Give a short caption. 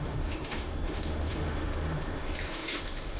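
Wrapper crinkling and crackling in short irregular bursts as a small piece of food is peeled out of its wrapping by hand, over a steady low hum.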